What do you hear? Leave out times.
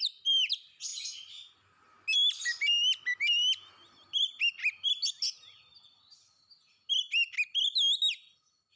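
Oriental magpie-robin singing: fast runs of whistled and chirping notes that sweep up and down.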